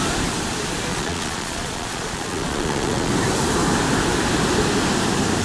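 Rough sea surf breaking and washing over a pebble beach, a steady rushing that eases about one and a half seconds in and swells again after.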